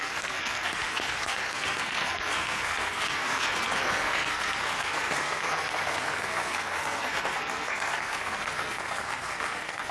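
Audience applauding steadily, with dense clapping that dies away at the very end.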